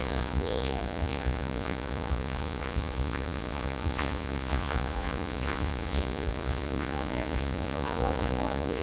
Wufeng Rd., Jiaoxi Township, Yilan County - In the pavilion
In the pavilion, Tourists and children